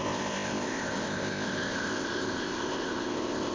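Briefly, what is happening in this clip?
Jigsaw cutting 3/4-inch marine plywood.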